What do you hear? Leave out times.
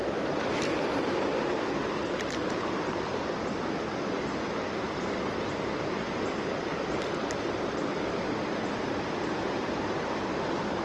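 Steady rush of a creek's flowing water, with a few faint clicks.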